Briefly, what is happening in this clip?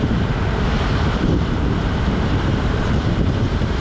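Steady wind rush on the microphone over road noise from a moving vehicle, heaviest in the low rumble.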